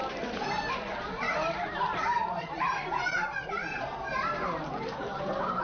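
Several children's voices chattering and calling out over one another, high-pitched and overlapping throughout.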